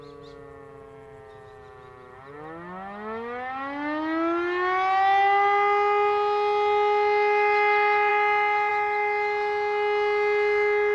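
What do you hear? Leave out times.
German E57 motor-driven civil defence siren sounding the fire alarm signal.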